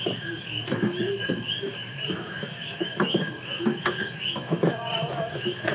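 Short, irregular plastic clicks and knocks as the coolant reservoir's lid and overflow hose are pushed into place by hand, over a steady rhythmic chirping of insects.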